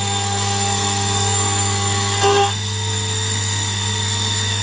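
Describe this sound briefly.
CNC milling machine cutting a metal block with an end mill.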